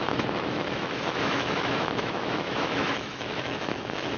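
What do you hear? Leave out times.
Steady, dense rushing noise like heavy wind or static, with a few faint crackles.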